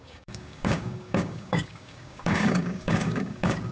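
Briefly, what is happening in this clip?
Cleaver chopping raw beef on a round wooden chopping block.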